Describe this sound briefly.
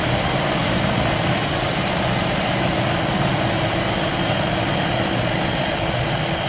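Boeing 747-400 freighter's four jet engines running at taxi power as it rolls past, a steady rumble with a hiss on top.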